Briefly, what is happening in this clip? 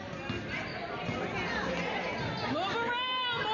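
Basketballs bouncing on a hardwood gym floor during a youth game, with voices in a large reverberant gym.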